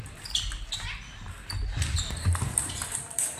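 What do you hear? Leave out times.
Table tennis rally: the ball clicking off the bats and the table, with players' shoes thudding on the hall floor.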